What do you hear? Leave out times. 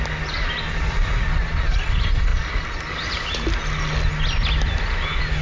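Outdoor ambience: a low, uneven rumble of wind on the microphone, with small birds chirping in the background throughout.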